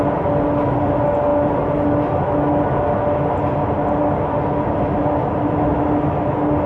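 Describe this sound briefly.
ER2K electric multiple unit heard from inside the passenger car while running. There is a steady rumble and hum, and a whining tone in it rises slowly in pitch.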